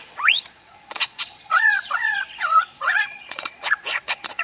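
Superb lyrebird singing a fast, varied run: a steep falling whistle and a rising one, sharp clicks, then a short two-note whistled phrase repeated about four times, ending in quick clicks and short notes.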